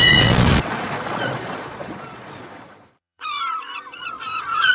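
A loud rushing noise with a brief whistle-like tone cuts off under a second in and fades away. After a short silence, a flock of birds starts calling: many short calls that bend in pitch and overlap.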